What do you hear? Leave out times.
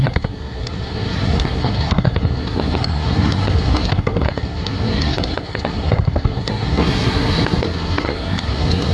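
Fireworks display at full barrage: a rapid, unbroken run of shell bursts and crackling.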